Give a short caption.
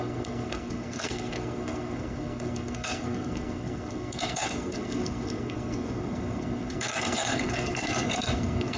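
Metal loop elements and loose screw hardware of a GE 24792 attic antenna clinking and rattling as the parts are handled and fitted together. Several short bursts of clinking, with single clicks between them.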